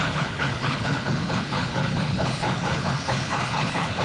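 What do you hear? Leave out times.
Victorian Railways K class 2-8-0 steam locomotive approaching under steam, its exhaust beating in a steady rhythmic chuff that grows gradually louder as it nears.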